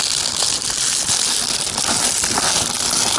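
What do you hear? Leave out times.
Iridescent cellophane crinkling as hands wrap it around a piece of candy and tie it off with curling ribbon.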